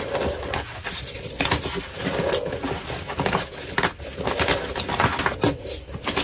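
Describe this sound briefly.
Dyed gym chalk blocks crushed and broken apart in the hands: irregular dry crunches and sharp snaps, with the crumbled chalk crackling between them.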